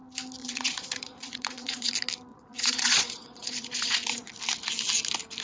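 Foil wrapper of a Pokémon TCG booster pack being torn open and crinkled by hand: a run of irregular crackling tears and rustles, loudest a little past halfway.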